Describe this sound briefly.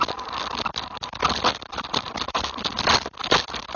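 Rough, noisy rattling and crunching of a ride down a rocky dirt trail, with tyres on loose stones and many sharp knocks as it jolts over rocks. It starts about as the ride begins and stays loud.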